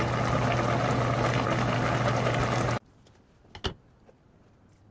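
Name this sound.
boiling water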